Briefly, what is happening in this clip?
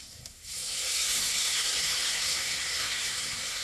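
Chicken broth poured from a can into a hot cast iron skillet of vegetables and flour, hissing and sizzling as it hits the pan.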